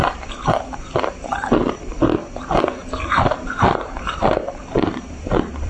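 Ice crunching between teeth as a mouthful is chewed, picked up close by a clip-on microphone: sharp crunches at an even pace of about two a second.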